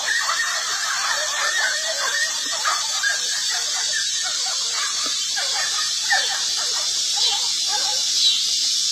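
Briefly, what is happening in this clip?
Dogs fighting, with a dog giving high-pitched, broken squeals and yelps over a steady high hiss.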